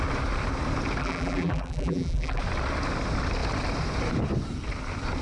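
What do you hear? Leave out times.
Santa Cruz Nomad mountain bike descending fast on a dirt trail: steady wind noise on the action camera's microphone over knobby tyres rolling on dirt and leaves.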